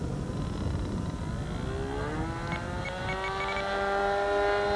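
Engine of a Phoenix Edge 540 RC model plane, fitted with a can muffler, running in flight. About two seconds in its pitch rises, then it holds a steady note, growing louder toward the end.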